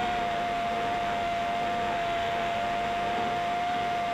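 OS .55AX two-stroke glow engine of a model trainer aeroplane running at a steady cruise throttle, heard loud and close from a wing-mounted camera, with a hiss of wind rush under its even, high-pitched buzz.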